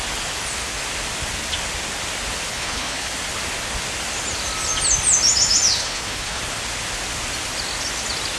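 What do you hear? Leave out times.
Steady outdoor hiss of a breeze in leafy trees, with small birds chirping faintly and high.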